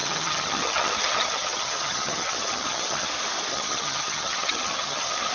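Shallow waterfall stream rushing steadily over rocks.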